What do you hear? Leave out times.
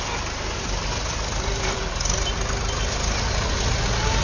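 Diesel tractor engines running under load as the tractors churn through deep paddy-field mud.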